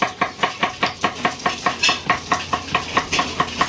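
A kitchen knife chopping vegetables on a wooden cutting board in quick, even strokes, about five knocks a second, each with a short hollow ring; the chopping stops just before the end.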